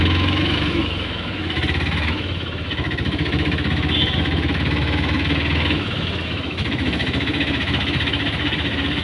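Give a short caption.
Small engine of an auto-rickshaw running steadily with body rattle and road noise, heard from inside the open cab as it drives through traffic.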